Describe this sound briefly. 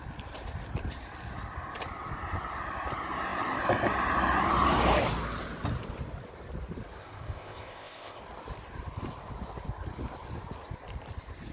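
A car passes on the road.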